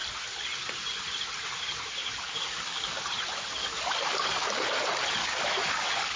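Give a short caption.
Small waves of calm sea water lapping faintly against shoreline rocks.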